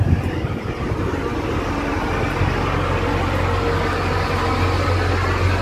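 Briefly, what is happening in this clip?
Steady low rumble and wind noise on the deck of a ship under way, with men's voices talking and calling out over it.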